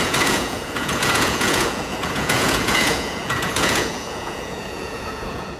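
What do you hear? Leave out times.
Amtrak passenger train passing at speed close by.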